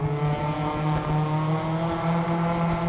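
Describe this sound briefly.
Mazda MX-5 Cup race car's four-cylinder engine heard from inside the cockpit at racing speed.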